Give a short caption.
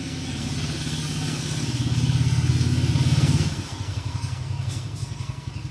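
An engine running, with a fast, even pulse and a low pitch.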